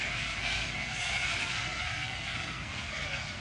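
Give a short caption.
Park ambience after rain.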